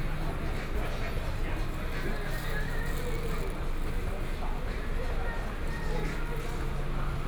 Shuangcheng St., Taipei City - Walking across the different streets
Walking across the different streets, Traffic Sound, Market, Binaural recordings, ( Proposal to turn up the volume ) ( Keep the volume slightly larger opening )Zoom H4n+ Soundman OKM II
Zhongshan District, Taipei City, Taiwan, February 2014